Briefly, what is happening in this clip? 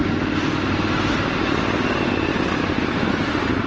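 Triumph Scrambler 1200 XC's parallel-twin engine running at low city speeds, heard from the rider's seat: idling and light throttle.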